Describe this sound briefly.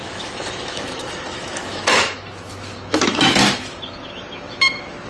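Kitchen clatter of dishes, cups and a coffee carafe being handled and set down on a counter: a string of sharp knocks and clinks.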